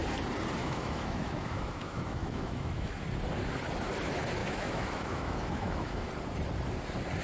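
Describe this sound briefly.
Ocean surf breaking on a sandy beach.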